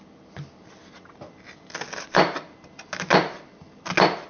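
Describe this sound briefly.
Chef's knife cutting an onion on a wooden cutting board.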